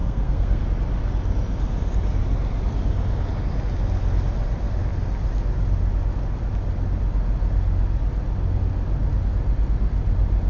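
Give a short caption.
Steady low vehicle engine rumble of idling traffic.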